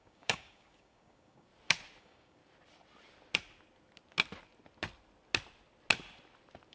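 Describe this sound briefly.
Hatchet chopping into a downed log.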